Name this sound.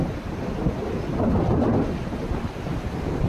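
river rapids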